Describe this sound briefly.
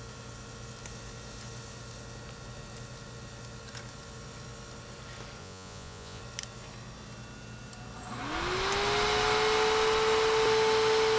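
Steady low hum of the waffle stall's equipment, with a few sharp metallic clicks of tongs and the cast-iron bubble-waffle iron.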